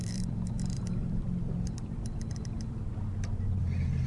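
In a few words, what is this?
trolling motor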